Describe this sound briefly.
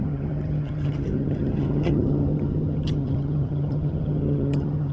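A steady low engine hum with a few light clicks and taps over it.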